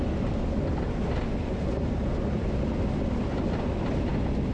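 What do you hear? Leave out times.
Steady road rumble of a vehicle driving, with tyre and road noise and no change in pace.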